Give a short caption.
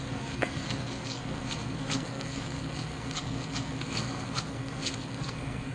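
Stack of baseball cards being thumbed through one at a time in the hands: light papery slides and flicks of cardstock at irregular intervals.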